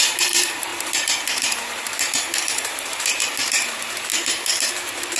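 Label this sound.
model train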